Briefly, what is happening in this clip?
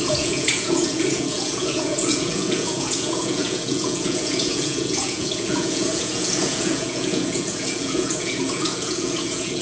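Steady running, trickling water, even and unbroken, with fine crackles throughout.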